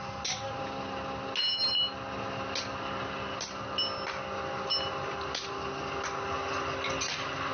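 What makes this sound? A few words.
hammer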